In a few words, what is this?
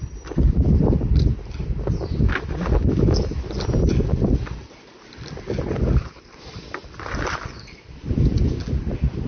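gunshot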